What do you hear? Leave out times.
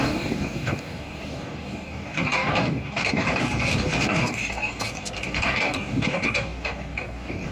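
Tata Hitachi crawler excavator working: its diesel engine running under load with hydraulic whine, and frequent knocks and scrapes as the bucket digs and drops earth.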